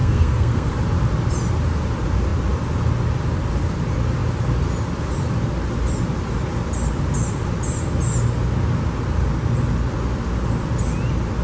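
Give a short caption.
Insects trilling in a steady high-pitched drone.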